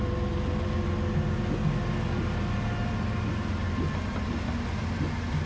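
Freight train rolling past: a steady, continuous rumble of wheels on rail.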